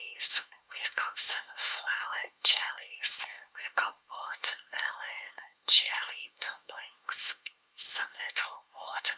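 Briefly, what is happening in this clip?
A woman whispering close to the microphone, with sharp, hissing s-sounds: whispered speech only.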